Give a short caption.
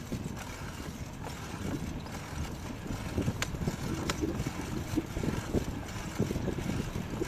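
Bicycle ride: wind rushing over the microphone and the bike rattling over the pavement, with scattered small clicks, growing steadily louder.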